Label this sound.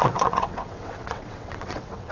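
brake line nut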